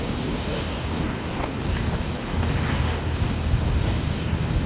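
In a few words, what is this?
river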